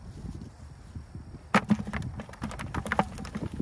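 Low rumble throughout, then from about two seconds in a sharp knock followed by a run of crackling rustles and clicks: handling noise as the monofilament cast net is gathered up off the grass.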